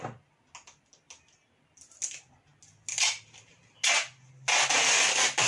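Clear packing tape being peeled off its roll: a few short rips as the end is freed, then one longer pull of tape near the end.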